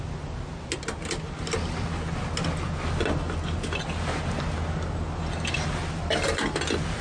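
Steel kettle heating water on a wood-burning stove, with scattered sharp clicks and ticks over a steady low hum, and a louder cluster of clicks near the end.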